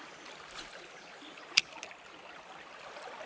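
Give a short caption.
Shallow stream running steadily over riffles, with several sharp clicks scattered through it.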